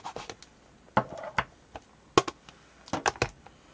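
The last quick strokes of a stamp being scrubbed clean, then a handful of sharp clicks and light knocks as stamping tools are handled and set down on the craft table.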